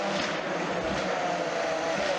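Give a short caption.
Ford Fiesta rally car's engine at racing revs. Its note sinks slowly as the car slows for a hairpin.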